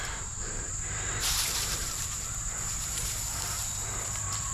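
Steady high-pitched insect drone over a low background rumble, with a few soft rustles.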